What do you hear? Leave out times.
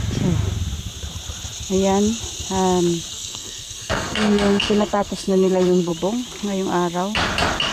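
Steady high-pitched drone of insects, with a few sharp knocks of hammering on the building site and men's voices talking at times.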